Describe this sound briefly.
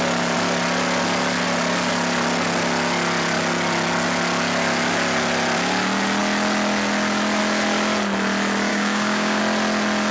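Mud-bog truck engine running steadily at high revs as the truck churns through deep mud.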